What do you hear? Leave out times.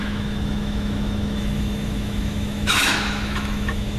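TIG welding arc under a closed nozzle.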